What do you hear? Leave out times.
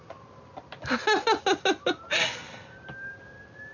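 A woman's short high-pitched giggle of six or seven quick pulses, ending in a breathy exhale. Under it, a faint siren slowly rises and falls in pitch.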